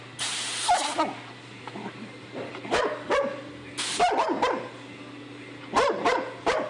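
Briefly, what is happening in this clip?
Three short hissing blasts of compressed air from an air hose's blow gun, each answered by a black Labrador puppy barking and yipping at it in quick runs of barks.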